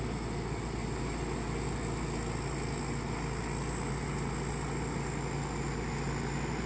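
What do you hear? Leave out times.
Rice combine harvester running steadily as it cuts and threshes standing rice, its diesel engine hum overlaid with a steady high whine.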